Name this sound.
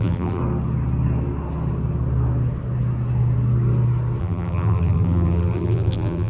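engine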